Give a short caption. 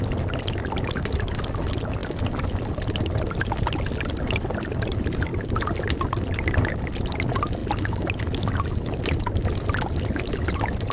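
Liquid bubbling steadily in a cauldron, with many scattered small pops over a low, even rumble.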